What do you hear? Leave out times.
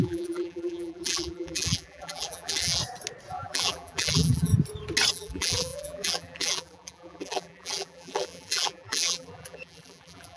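Metal cooking pots being handled.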